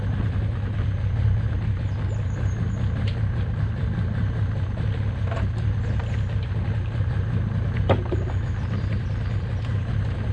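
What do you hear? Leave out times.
Small boat's outboard motor idling steadily, a low even hum.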